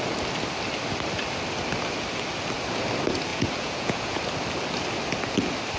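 Steady outdoor hiss with a few scattered sharp ticks and taps, the strongest about three seconds in and again near the end.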